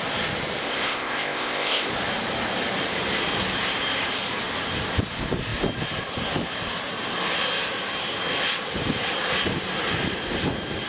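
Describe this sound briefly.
Boeing 777-200LR's twin GE90 turbofan engines running at taxi power: a steady jet rush with a high whine.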